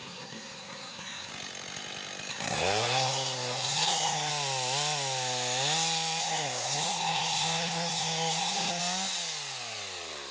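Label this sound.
chainsaw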